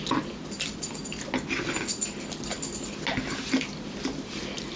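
Chewing and mouth smacks while eating, a scatter of soft, short clicks.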